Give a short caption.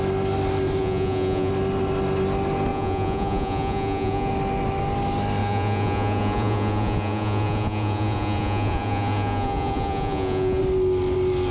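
Motorbike engine running steadily under way, with road and wind noise. Its note dips and rises slightly several times.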